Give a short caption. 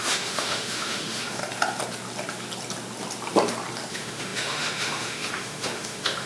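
Dog eating from a metal bowl through a mesh muzzle: faint, irregular clicks and ticks of the muzzle and food against the bowl.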